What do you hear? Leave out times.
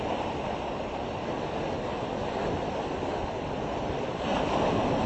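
Ocean surf washing and breaking in a continuous rushing noise.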